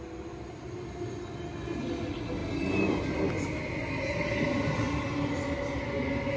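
Mälartåg ER1 double-deck electric passenger train rolling slowly along the platform, getting louder as it comes alongside, with steady high squealing tones over the rumble of its wheels.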